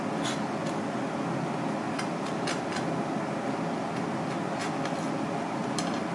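Steady background hum with a few light clicks of a sushi knife on a cutting board as clam meat is sliced, and one sharper knock a little after six seconds in.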